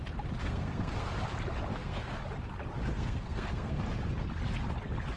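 Wind buffeting the microphone over the wash of choppy sea, with water splashing as a double-bladed kayak paddle dips in stroke after stroke.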